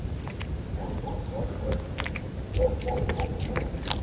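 Domestic cat eating a mouse, with faint, irregular crunching and clicking bites as it chews. A faint wavering call-like tone sounds twice in the background.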